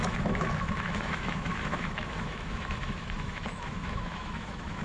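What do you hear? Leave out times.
Electric mountain bike rolling over a gravel trail.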